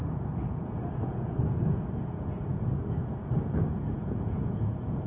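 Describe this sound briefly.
Manchester Metrolink tram (Bombardier M5000) running along its track, heard from inside the passenger car: a steady low rumble from the wheels and motors, with small uneven swells.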